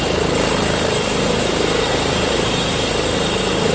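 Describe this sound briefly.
Air ambulance helicopter running close by: a steady turbine whine over the rotor noise.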